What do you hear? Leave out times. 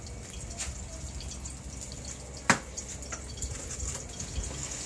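Cooking at a wok stall: scattered small clicks and taps of utensils and dishes over a faint steady hiss.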